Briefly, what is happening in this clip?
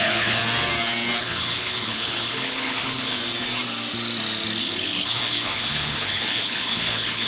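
Angle grinder with an abrasive disc grinding a steel knife blade made from car leaf spring, a loud continuous grinding whine.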